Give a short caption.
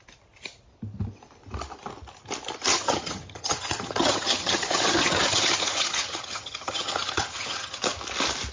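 A Panini Playoff football-card hanger box is torn open and its wrapped pack is crinkled as it is worked out of the box. Scattered clicks and rustles come first.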